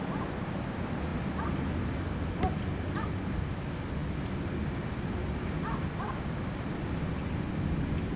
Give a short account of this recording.
ATLAS Melgaço - Sound Workshop